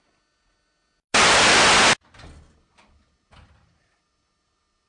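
A sudden burst of loud static hiss, clipped and cutting in and out abruptly, lasting under a second, followed by a few faint thumps and rustles.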